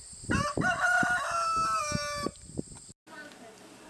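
A rooster crowing once, a single call of about two seconds that dips slightly in pitch at its end, with a few sharp taps alongside. About three seconds in the sound cuts off abruptly to a quiet indoor hum.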